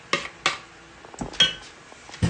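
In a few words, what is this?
bowl and pan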